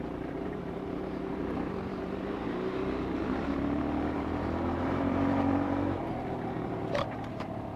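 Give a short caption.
Dirt bike engine running under way, revving up and down with the throttle.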